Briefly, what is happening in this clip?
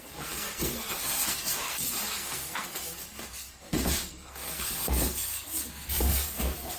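Cardboard box and foam-packed air purifier being handled.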